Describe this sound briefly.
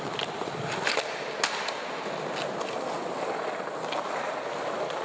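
Skateboard wheels rolling steadily over tiled and paved ground, with several sharp clacks of the board's tail popping and landing.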